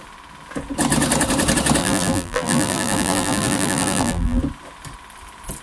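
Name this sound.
sewing machine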